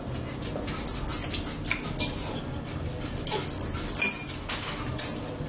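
Eating at the table: chewing and mouth smacks over salad, with forks clicking against ceramic bowls and plates in an irregular run of short, sharp clicks. The loudest click comes about four seconds in.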